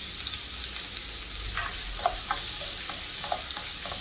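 Chopped onions sizzling in hot oil in a metal wok, with fine crackling throughout. Partway through, a spatula stirs and scrapes them across the pan in a few short strokes.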